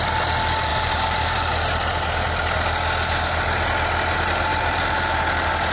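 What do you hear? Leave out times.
Massey Ferguson 9000 tractor's diesel engine running steadily under load, driving a Jadhao Layland CME-1800 rotavator as it tills dry soil.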